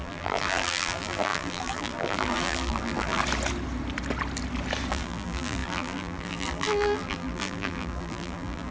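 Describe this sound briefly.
Water lapping and trickling against the hull of a small boat, with scattered small splashes over a low steady rumble.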